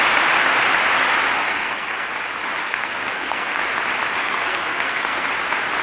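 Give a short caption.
Large audience applauding steadily.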